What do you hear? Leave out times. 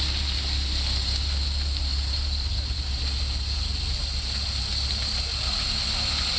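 Classic Opel coupé rolling past at walking pace, its engine a low, steady rumble.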